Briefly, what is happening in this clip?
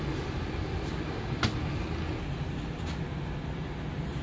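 Steady mechanical running noise with a low hum from a bakery's semi-automatic rotating flatbread oven.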